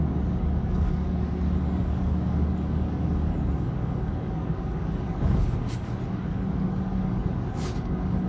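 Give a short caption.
Steady engine and road drone heard from inside a car cruising on an expressway, with a constant low hum and a few faint clicks.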